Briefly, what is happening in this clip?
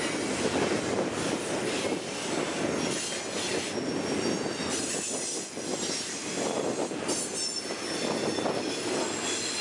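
Double-stack container freight train rolling past, its wheels squealing and clattering over the rails.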